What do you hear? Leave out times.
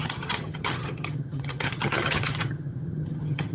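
Plastic-foil coffee sachets crinkling and crackling in the hands as they are worked open.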